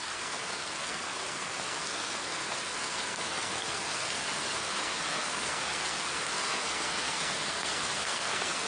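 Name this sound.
rain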